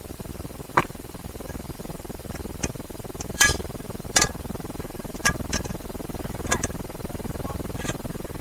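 Metal cookware and utensils clinking and knocking as they are handled: about eight sharp, separate clinks spread over several seconds, the loudest near the middle.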